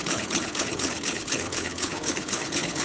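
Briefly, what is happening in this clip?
Industrial outsole stitching machine running at speed, a rapid, even chatter of needle strokes as it stitches a new sole onto the boot's welt.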